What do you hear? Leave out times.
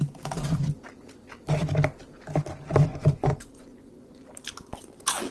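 A person chewing and biting food close to the microphone, with many short wet mouth clicks.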